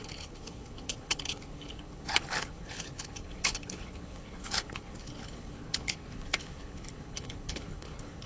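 Irregular metallic clicks and clinks of hand tools and bolts on a motorcycle's rear wheel area as a rear mudguard is fastened on, with the sharpest knocks about two seconds in and near the end.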